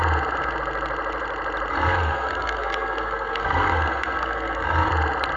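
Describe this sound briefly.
Motorcycle engine idling at a standstill in heavy rain, with the steady hiss of the downpour.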